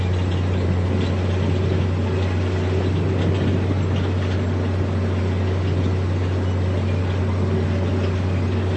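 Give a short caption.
Heavy earthmoving machine's diesel engine running steadily.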